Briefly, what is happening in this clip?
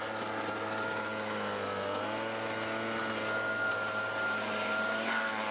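Husqvarna 125BV handheld blower-vacuum's small two-stroke engine running at high speed while vacuuming fallen leaves.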